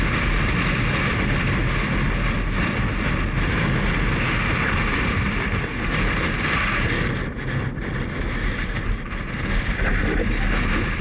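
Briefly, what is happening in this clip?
Strong mountain wind blowing across the camera's microphone, a continuous gusting rush with low rumble.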